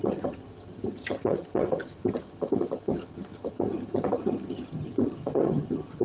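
Dry-erase marker tapping and dabbing on a whiteboard as electron dots are drawn: a quick, irregular run of light taps, about three to four a second.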